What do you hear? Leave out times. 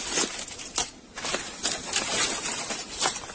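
Dry dead twigs and brush rustling and snapping as they are pulled and broken by hand.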